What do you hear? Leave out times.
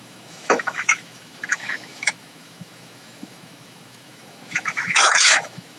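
Cardstock being handled on a tabletop: a few light clicks and taps.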